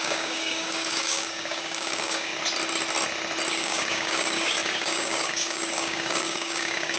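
Electric hand mixer running at a steady speed, its beaters whipping raw eggs in a bowl into a froth; the motor gives a steady hum under the whirring of the beaters.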